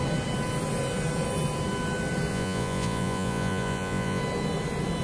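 Steady machinery hum in an aircraft maintenance hangar, with a thin, constant high whine over it.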